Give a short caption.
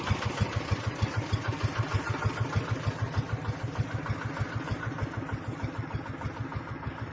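Small engine running at idle, a rapid, even chugging that grows gradually fainter.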